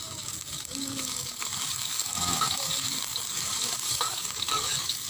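Sliced shallots and garlic sizzling as they drop into hot oil in a wok, the sizzle jumping up at the start and carrying on steadily. A metal spatula scrapes and clicks against the wok as they are stirred.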